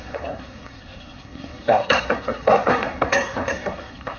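Lambretta gearbox endplate being worked by hand over its studs onto the engine casing: after a quiet start, a run of light metal clinks and knocks about two seconds in, a few of them ringing briefly.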